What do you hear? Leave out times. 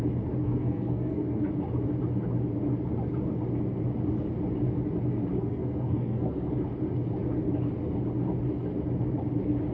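A steady low hum that does not change, with its strongest pitch near 120 Hz and a weaker one higher up.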